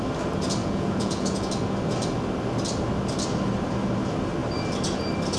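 Steady low hum of a container ship's engine and machinery, heard inside the wheelhouse, with irregular faint light ticks over it.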